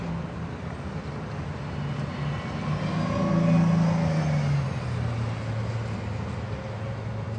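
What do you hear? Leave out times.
A motor vehicle passing by.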